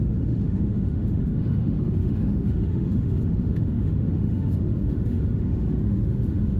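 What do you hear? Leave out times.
Cabin noise of an Airbus A220-300 on its takeoff roll, heard from a seat at the back: a loud, steady low rumble of its Pratt & Whitney PW1000G-family geared turbofans at takeoff thrust.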